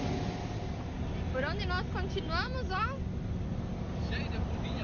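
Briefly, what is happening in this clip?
Scania 113H truck's inline-six diesel engine running steadily under way, heard from inside the cab with road noise.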